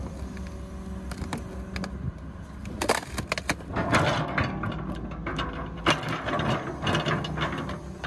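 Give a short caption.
Excavator's diesel engine running steadily under load, with bursts of clanks and rattles as rock and soil are loaded into a dump truck.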